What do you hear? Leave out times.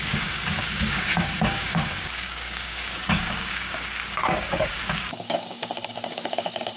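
Chopped vegetables and squid sizzling in a white frying pan, with a steady hiss and scattered knocks and scrapes of a spatula stirring against the pan.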